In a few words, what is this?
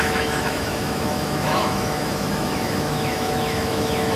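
heron chicks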